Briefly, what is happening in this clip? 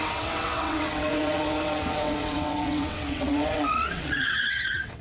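A car engine held at high revs while the driven tyres spin and screech through smoky donuts.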